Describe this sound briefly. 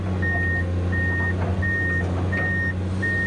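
Komatsu PC210 excavator's diesel engine running steadily under working load, with a wavering whine above its hum as the arm and bucket move through the sand.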